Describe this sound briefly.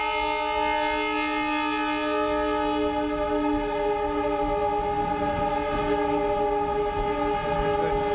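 Train horn held in one long, steady blast as the train approaches the level crossing.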